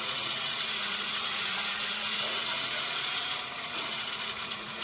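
Electric RC car's motor and gearing whirring as it drives, heard from on board, the pitch rising and falling with the throttle.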